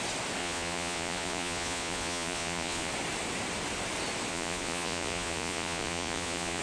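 Heavy rain pouring down on clay-tile roofs and trees: a steady, even roar of a downpour.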